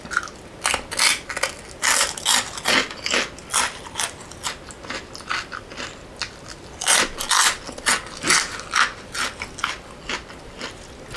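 Close-miked crunching and chewing of crisp deep-fried pork rinds (khaep mu), many sharp crackling bites in two busy runs, about a second in and again about seven seconds in.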